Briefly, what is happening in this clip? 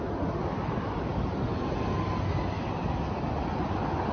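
Steady city road traffic: cars and a delivery truck passing on a multi-lane road, their tyre and engine noise swelling and easing as each goes by.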